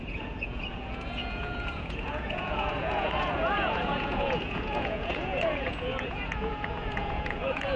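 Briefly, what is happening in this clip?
Open-air tennis court sound from a doubles match: distant voices of players and onlookers calling out, with faint clicks of ball strikes.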